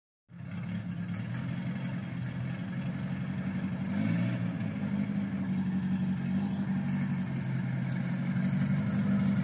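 1960 Morris Minor pickup's engine running at low revs as the truck pulls slowly out under its own power, with a short rise in revs about three and a half seconds in.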